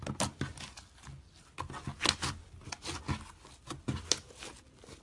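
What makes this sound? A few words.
slime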